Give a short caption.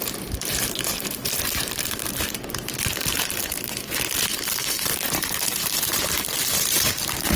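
Clear plastic packaging bag crinkling and crackling as it is handled and opened by hand.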